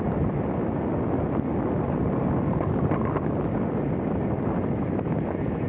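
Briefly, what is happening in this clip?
Steady low rumble of wind buffeting the microphone aboard a boat at sea.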